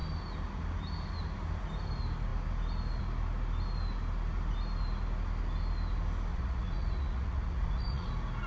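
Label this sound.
diesel train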